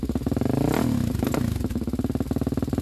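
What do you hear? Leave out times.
Honda Tornado single-cylinder four-stroke dirt bike engine, bored out to 410 cc, idling through a Dirt Race aftermarket exhaust.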